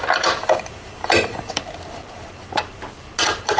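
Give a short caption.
Scattered sharp metallic clinks and knocks, some in quick clusters, as the steel tool rest of a makeshift lathe is shifted and its clamp adjusted by hand.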